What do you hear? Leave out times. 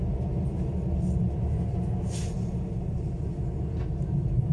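ES1 (Stadler KISS) double-deck electric train running at speed, heard from inside the carriage: a steady low rumble of wheels and running gear.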